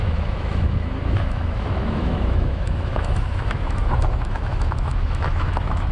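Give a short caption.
Wind buffeting the microphone over the steady low rumble of a car driving along a mountain road.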